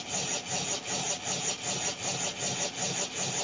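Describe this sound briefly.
OO9 model locomotive running in place on a rolling road: its small electric motor and gears give a high steady whine over a fast, even rasping rhythm as the wheels and newly fixed coupling rods turn on the rollers.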